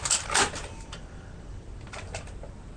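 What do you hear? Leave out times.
Plastic clicks and rattles of a Nerf Maverick toy dart blaster being handled.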